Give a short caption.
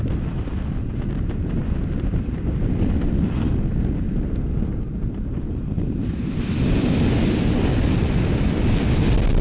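Airflow buffeting the microphone of a pole-mounted action camera in tandem paragliding flight: a loud, gusty low rumble.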